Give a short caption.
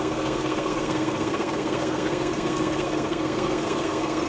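Small electric home candyfloss machine running, its motor spinning the heated head as it spins sugar into floss, a steady hum.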